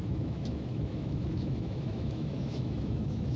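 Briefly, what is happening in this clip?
Steady low roar of an Airbus A320's engines and rushing air, heard from inside the passenger cabin as the airliner climbs after takeoff.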